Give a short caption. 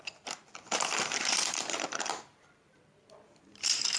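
Pencils and pens clattering against one another and against a clear plastic box as a hand rummages through them and lifts them out. The sound comes in four short bursts of rattling, with quiet gaps between.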